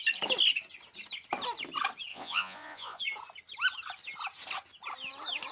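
Poultry calling at feeding: a steady chorus of many short, high peeps with some lower calls mixed in. Two brief, louder noises break in about a half and one and a half seconds in.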